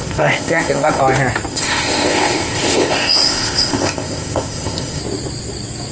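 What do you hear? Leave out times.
A plastic induction cooktop is handled and set down on a tiled floor, with a few sharp knocks and some rustling, amid short stretches of low murmured speech. A steady faint high-pitched whine and a low hum run underneath.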